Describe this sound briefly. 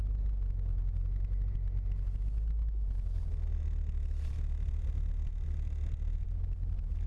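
Peugeot 205 driving slowly over a snow-covered road, heard from inside the cabin: a steady low rumble of engine and road noise.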